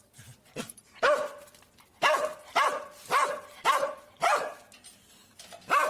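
A dog barking repeatedly: seven loud, sharp barks about half a second to a second apart, with a longer pause before the last one.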